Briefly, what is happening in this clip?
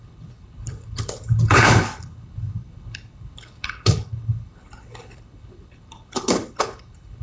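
Knife cutting through a bar of crumbly green soap.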